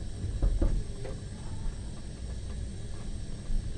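Hands placing lemon slices into a glass jar of collard-green pickle: a few soft knocks about half a second in, then a short, sharper clatter near the end as kitchen things are handled.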